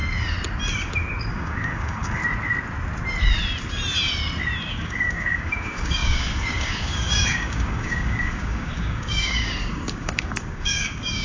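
Wild birds calling repeatedly in clusters of quick, downward-sliding chirps, with short repeated notes between them and scattered sharp clicks, over a steady low rumble.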